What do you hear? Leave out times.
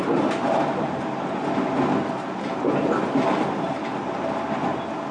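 Interior running sound of a JR Kyushu 305 series electric train, heard from inside a motor car: wheels on rail at a steady pace.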